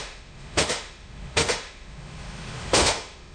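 DPMS Oracle Panther semi-automatic AR-15 rifle in 5.56x45/.223 firing four shots: three about a second apart, then a longer pause before the fourth. Each shot is sharp and echoes briefly in the concrete indoor range.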